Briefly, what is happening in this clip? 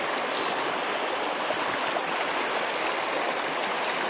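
A shallow, rocky river rushing steadily over its riffles.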